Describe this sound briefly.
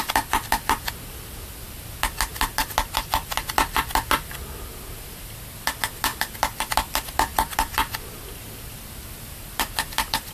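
Fingertips tapping rapidly on a white labelled container, close to the microphone.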